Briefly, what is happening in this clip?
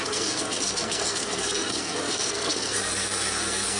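Small metal lathe running with a steel tube spinning in its chuck while abrasive cloth is held against it.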